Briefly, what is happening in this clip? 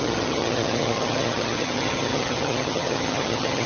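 Steady hum and rushing noise of a glassblowing hot shop's burners and blowers, running evenly throughout.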